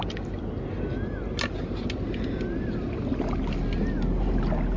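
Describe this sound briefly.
Steady low rumble and hiss of wind on the microphone and flowing shallow river water, with small splashes and clicks of a hand groping among the stones underwater.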